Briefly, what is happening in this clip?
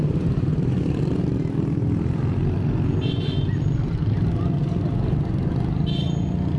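Street ambience: motor traffic and motorcycles running steadily past.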